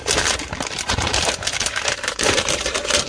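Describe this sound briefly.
Clear plastic cellophane sleeve crinkling and rustling as it is opened and a stack of printed sheets is slid out.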